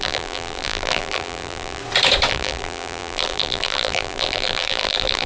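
Typing on a computer keyboard, a few quick runs of keystrokes with short pauses between them.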